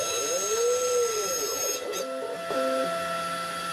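Shop-built KRMx02 CNC router milling a circular magnet pocket: a steady high spindle whine, with the axis motors' tone rising and falling about every two seconds as the cutter circles the pocket, breaking off briefly around two and a half seconds in.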